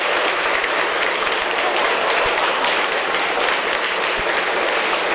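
Audience applauding: dense, steady clapping, with two low thumps partway through.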